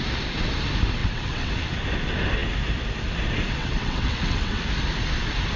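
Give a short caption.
Helicopter in flight heard from on board at an open door: a steady, loud rush of engine, rotor and wind noise.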